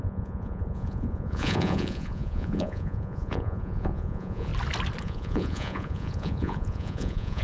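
Wind rumbling on the microphone in a small fishing boat while a hooked fish is brought alongside. A loud sudden splash comes about one and a half seconds in, followed by several smaller knocks and splashes.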